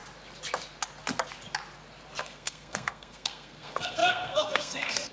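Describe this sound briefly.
Table tennis rallies: the celluloid ball clicking sharply and irregularly off the bats and the table.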